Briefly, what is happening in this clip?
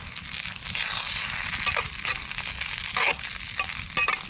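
Stew-like pot pie filling sizzling and bubbling in a cast-iron Dutch oven over a campfire, with a low hiss and irregular sharp pops and crackles.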